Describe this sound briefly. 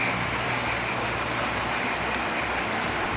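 Steady background noise with a low, even hum, and a few faint clicks and scrapes as the steel legs of a preformed cable grip are wrapped around a Phillystran guy line.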